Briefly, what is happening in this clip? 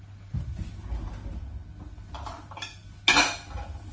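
Kitchen things being handled and set down on a countertop: a few separate knocks and clinks from a metal box grater and a ceramic bowl.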